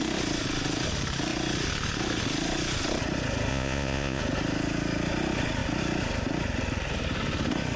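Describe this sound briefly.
ATV engine running as it is ridden along a dirt trail, its note rising and falling with the throttle.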